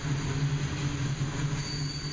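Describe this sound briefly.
Loaded coal hopper cars of a long freight train rolling past, wheels on rail making a steady, low, unbroken noise.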